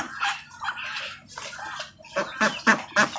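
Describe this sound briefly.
A flock of domestic ducks quacking: scattered, overlapping harsh quacks.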